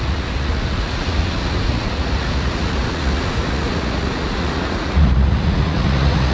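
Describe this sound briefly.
Small surf breaking and washing up on a sandy beach, with wind rumbling on the microphone.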